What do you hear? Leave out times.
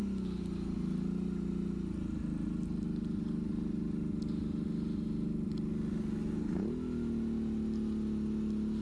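ATV engine running under load at a steady pitch.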